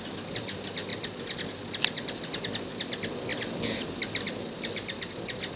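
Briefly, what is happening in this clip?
Hummingbirds chipping and twittering up close: rapid runs of short, high chip notes over a steady background hiss.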